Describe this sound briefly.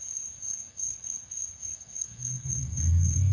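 Insects chirping in a fast, even, high-pitched pulsing trill.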